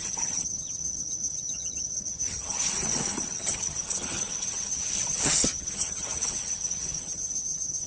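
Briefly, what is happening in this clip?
Insects chirring steadily in a continuous high, rapidly pulsing trill.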